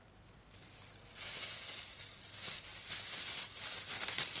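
Clear plastic packaging being crumpled and crinkled by hand: an irregular crackling that starts about a second in and keeps going.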